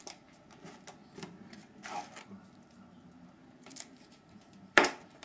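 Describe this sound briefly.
Small plastic and foam parts of a toy plane being handled and worked loose: scattered light clicks and crackles.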